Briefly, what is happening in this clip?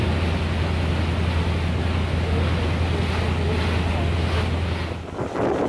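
Wind buffeting the microphone and water rushing past a moving ship, over a steady low hum from the ship's engine.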